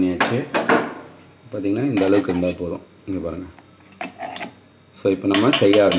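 A metal spoon clinking a few times against a stainless steel mixer-grinder jar, between stretches of speech.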